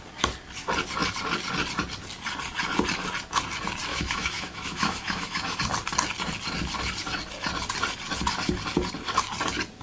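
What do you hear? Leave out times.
A spoon stirring and scraping a mix of white glue and shaving foam around a small plastic tub: steady scraping with frequent small clicks of the spoon against the plastic.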